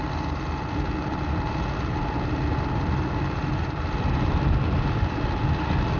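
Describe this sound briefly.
Class 33 diesel locomotive propelling a rake of TC coaches towards and past the listener: a steady engine drone that grows gradually louder.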